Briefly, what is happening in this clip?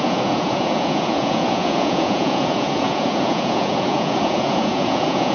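A mountain river in spate rushing through rapids around boulders, a steady loud roar of white water from the rain-swollen current.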